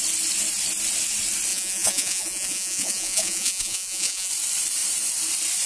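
Freshly added coarse onion paste sizzling steadily in hot oil in a nonstick pan, with a wooden spatula stirring it near the end.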